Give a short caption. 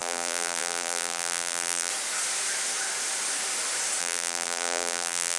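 Light rain showers falling on a cruise ship's mostly metal balcony, the patter rattling around the metal, with soft wind: a dense, steady hiss with a few brief swells.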